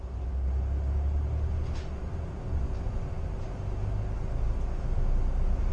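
Ride noise inside the upper deck of a moving double-decker city bus: a steady low engine and road rumble with a faint steady hum over it, and a single light click about one and a half seconds in.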